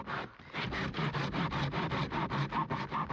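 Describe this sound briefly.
Hand saw cutting back and forth through a dry, barkless dead log in quick, even strokes, broken by three short pauses.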